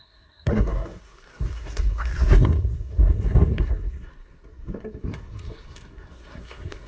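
A canoe being handled in shallow water: irregular knocks on the hull and water sloshing, starting suddenly about half a second in.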